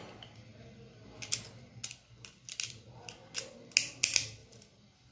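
Plastic parts of a Takara Tomy Beyblade Burst top clicking as it is taken apart and reassembled, a scattered series of sharp clicks with the loudest group about three and a half seconds in. The clicks come from the burst-lock, which the owner finds has become very stiff.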